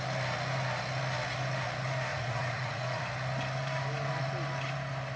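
Kubota M7040SU tractor's diesel engine running steadily under load, pulling a disc harrow through dry soil.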